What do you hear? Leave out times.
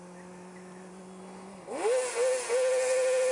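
Honda CBR600RR's inline-four engine and exhaust climbing steadily in revs.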